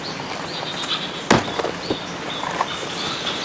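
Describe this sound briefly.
Machete chopping into a jackfruit's rind and core.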